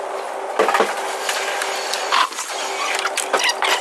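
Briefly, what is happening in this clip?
Scattered clicks and knocks of hands handling wiring and parts in a car's engine bay.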